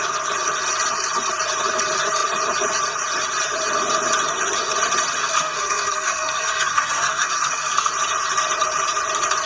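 Steady rain falling, an even hiss with no thunder.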